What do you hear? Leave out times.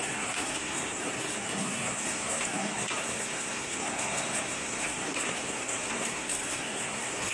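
CHLB CB-450XWS flow-wrapping packing machine running: a steady dense hiss with a fine rattle of many small clicks from its belt and mechanism.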